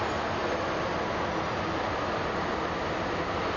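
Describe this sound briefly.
Pair of British Rail class 73/1 electro-diesel locomotives running on their diesel engines, a steady even drone.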